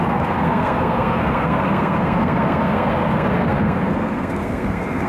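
Boeing 707's four Pratt & Whitney JT3D turbofan engines running as the jet flies past overhead: a steady, loud jet roar that eases slightly about three and a half seconds in.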